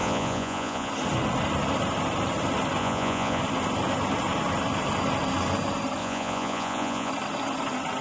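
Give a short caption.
Heavy CNC gantry boring and milling machine milling the teeth of a large herringbone (double helical) gear wheel under a coolant jet. The machine runs with a steady noise and a low hum that fades and comes back a few times.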